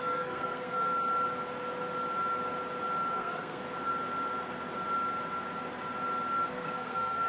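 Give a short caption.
Steady hum of a large indoor building's ventilation, with a constant tone in it, and a few faint ticks.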